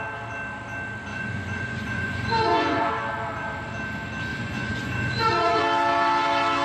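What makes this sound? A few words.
train horn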